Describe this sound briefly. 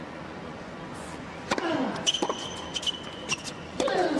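Tennis rally on an indoor court: after a steady crowd hush.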